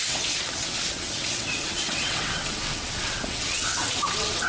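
Scattered bird chirps over quiet outdoor ambience, after one last scrubbing stroke on the elephant's hide at the very start.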